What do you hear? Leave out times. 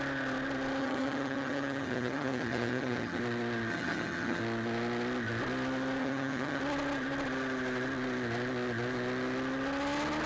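Pit bike's small single-cylinder four-stroke engine heard on board at racing speed, its revs swinging up and down through the corners. Its pitch dips sharply and recovers several times.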